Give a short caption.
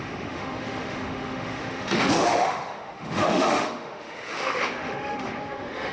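Formula One cars in a pit lane. Three short loud bursts come first.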